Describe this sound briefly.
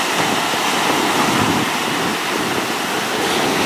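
Sea surf breaking and washing up the beach in a continuous rush, with wind buffeting the microphone.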